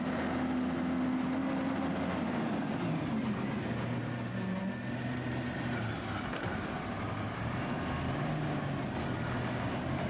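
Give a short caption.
Automated side-loader garbage truck's engine running.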